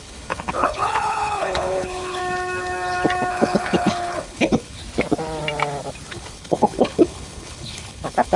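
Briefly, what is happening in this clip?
A flock of Kosovo tricolour chickens calling as they feed.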